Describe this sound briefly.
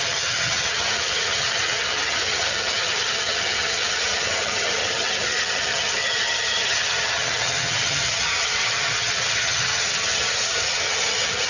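CNC router spindle running with its bit cutting a foam block held on the rotary fourth axis: a steady loud hiss of cutting.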